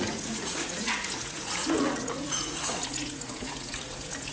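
Batter-coated young linh fish deep-frying in a wok of hot oil: a steady sizzling hiss.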